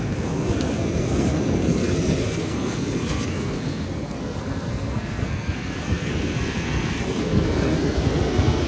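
Ocean surf breaking and washing on a pebble beach, with wind buffeting the microphone as a steady low rumble; the surf swells louder near the end.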